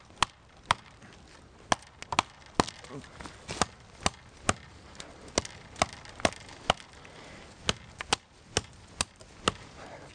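Fallkniven A2 survival knife chopping into a dead tree trunk to cut a notch: a run of sharp wooden strikes, about two a second with brief pauses between bursts.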